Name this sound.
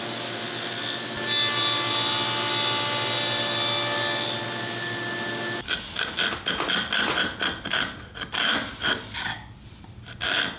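table saw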